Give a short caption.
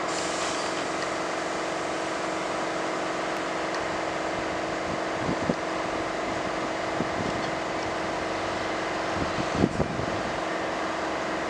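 KiwiRail DFB-class diesel locomotive approaching slowly with its train.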